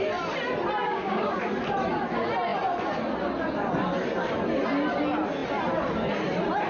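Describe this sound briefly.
Many children's voices chattering over one another in a large, echoing hall.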